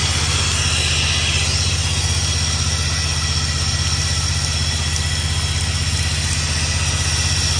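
Pressure washer's gas engine and pump running steadily, with the hiss of the wand spraying soap solution at the house.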